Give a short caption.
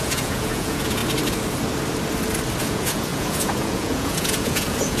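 A wooden spoon stirring in a large aluminium pot.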